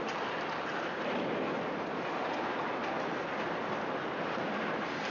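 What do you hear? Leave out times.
Ice rink ambience during hockey practice: a steady wash of skates scraping and carving the ice, with a few faint clacks of sticks and pucks.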